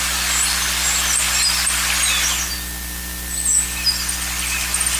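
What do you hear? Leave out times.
Outdoor ambience: many short, high chirps of small birds over a steady hiss and a low electrical hum.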